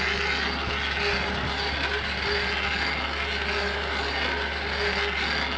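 Mini excavator's diesel engine running steadily under load while its hydraulic Rotop stump drill grinds down into a tree stump, chipping the wood.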